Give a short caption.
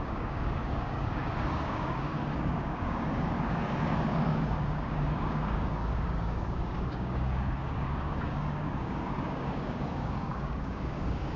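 Road traffic: motor vehicles running and passing.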